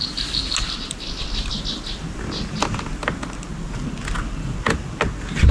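Light clicks and knocks from a crappie being handled and laid out for measuring on a fishing kayak, with a louder spell of knocking about five and a half seconds in. A faint, rapid, high chirping goes on in the background.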